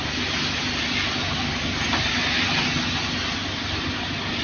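Isuzu Giga truck's 6WA1 diesel engine running steadily under way, heard from inside the cab, with a steady hiss of wet tyres and rain from the road.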